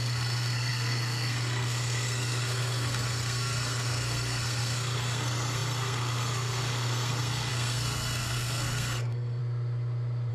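Bench disc sander grinding the end of a stainless steel exhaust tailpipe to level its angled cut, a steady grinding noise over a constant low hum. The grinding stops abruptly about nine seconds in as the pipe is lifted off, and the hum carries on.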